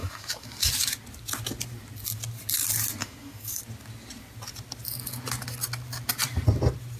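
A baseball rip card's card stock being torn and peeled open by hand: scattered short rips, crackles and clicks of paper and card, with one longer tear about two and a half seconds in.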